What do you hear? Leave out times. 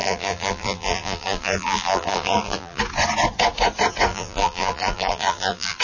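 Thin hand file rasping back and forth on the copper bit of a soldering iron held in a vise, filing the tarnished copper back to bright metal.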